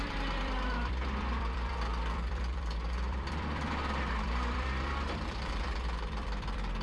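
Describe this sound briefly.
Audi S2-R's turbocharged five-cylinder engine running at low revs as the car rolls slowly into the pits, its pitch shifting only a little.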